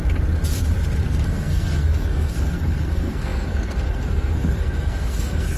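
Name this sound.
vehicle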